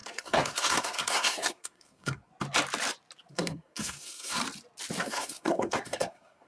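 Cardboard Upper Deck Series 1 hockey card retail box torn open: a long tearing sound about half a second in, then several shorter rustles and scrapes as the wrapped card packs are pulled out and stacked.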